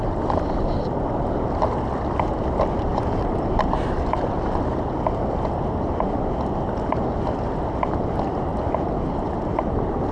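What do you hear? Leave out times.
Strong river current rushing past, a steady wash of water.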